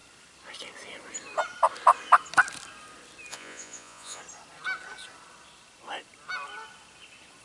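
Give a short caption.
Turkey yelping.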